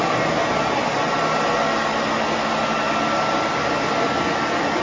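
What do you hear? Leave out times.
CYBERDYNE CL02 cleaning robot running as it drives across a hard floor: a steady whirring hiss from its motors and suction.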